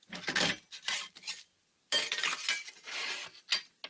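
Metal screed sled (Abziehschlitten) handled and slid on a spirit level: metal knocks and clinks, a scraping rub about two seconds in, and a sharp click near the end.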